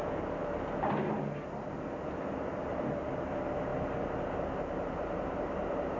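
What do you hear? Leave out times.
SNCF BB 75000-class diesel locomotive's engine running steadily while the locomotive turns on a roundhouse turntable.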